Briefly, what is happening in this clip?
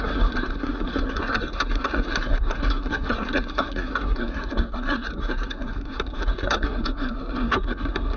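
Bicycle riding noise picked up by a camera on the bike: a steady rumble of tyres on concrete and asphalt, with frequent small clicks and rattles.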